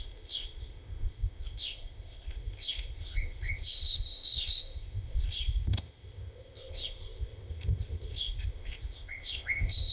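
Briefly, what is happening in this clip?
Small birds singing and calling, a dense mix of short chirps and trills, over a faint low rumble.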